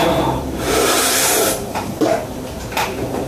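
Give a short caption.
A bench-press lifter breathing hard in forceful, hissing breaths.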